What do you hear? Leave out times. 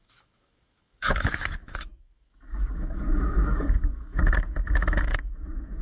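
Onboard-camera audio from an Axial SCX10 RC rock crawler driving over rock: its electric motor and gears whine under throttle over a heavy rumble, with frequent sharp knocks as the truck jolts over the stone.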